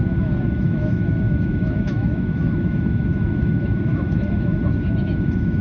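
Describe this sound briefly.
Boeing 737-800 cabin noise during the descent: a steady, dense low rumble of engines and airflow with a constant thin high whine over it, unchanging throughout.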